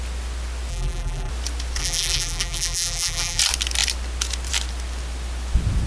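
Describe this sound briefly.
A trading-card pack wrapper torn open by hand and crinkled as the cards are pulled out.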